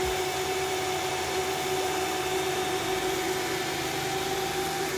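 Sovol SV03 3D printer running: a steady whirring hum from its fans and motors. A lower tone in the hum changes about three seconds in.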